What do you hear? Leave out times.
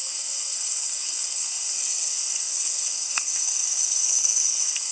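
Steady high-pitched insect chorus.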